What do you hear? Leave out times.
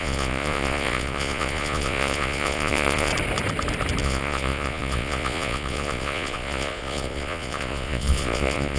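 Mountain bike riding over snow- and ice-covered singletrack: a steady crackling crunch of tyres on snow.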